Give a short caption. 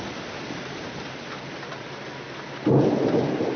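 Rain and thunder.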